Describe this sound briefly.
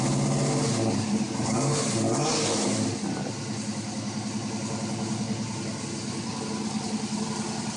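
1972 Chevrolet Chevelle's engine running through a custom exhaust, revved up and back down several times.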